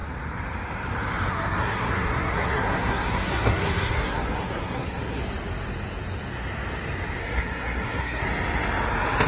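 Road traffic on a city street: a steady rush of car tyres and engines that swells as vehicles pass, about one and a half to three and a half seconds in and again near the end.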